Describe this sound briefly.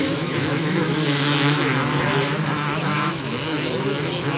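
Several motocross dirt bikes racing around a dirt track, their engines revving up and falling off again and again as riders accelerate, shift and jump, with several bikes heard at once.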